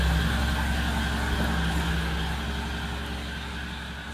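Excavator's diesel engine running steadily, a low even hum that slowly fades away.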